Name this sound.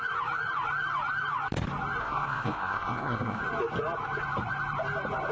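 police siren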